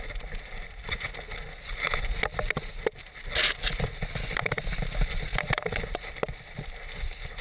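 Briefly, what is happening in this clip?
Specialized Big Hit freeride mountain bike descending a rough, muddy trail, heard through a chest-mounted action camera: constant rattling and clattering from the bike over the bumps, with many sharp knocks, under tyre and wind noise.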